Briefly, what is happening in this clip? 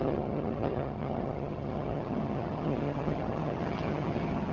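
Moscow Metro 81-775/776/777 (Moskva-2020) train running between stations, heard from inside the car: a loud, steady rumble of wheels on rail and running gear.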